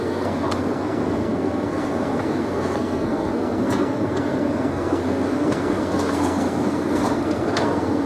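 Steady heavy mechanical rumble with scattered clicks and knocks throughout.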